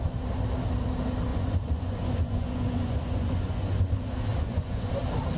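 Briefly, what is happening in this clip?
Toy train running, heard from on board: a steady, continuous low rumble with a steady hum.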